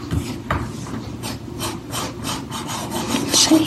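White chalk pencil scratching on a black drawing tile in short, quick strokes, a few a second, faint.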